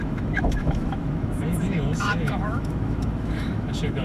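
Road and engine noise inside a moving car's cabin, a steady low rumble, with an indistinct voice speaking briefly about halfway through.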